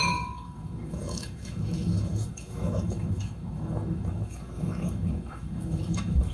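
A person biting into and chewing a fried chicken wing: faint, irregular chewing sounds.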